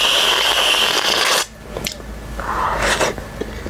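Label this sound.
whipped cream can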